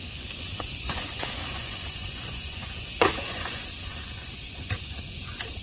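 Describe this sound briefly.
A steady high hiss, like outdoor insects or background noise.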